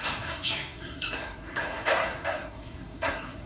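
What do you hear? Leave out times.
White wire bird cage rattling and clinking in a run of short bursts as it is handled.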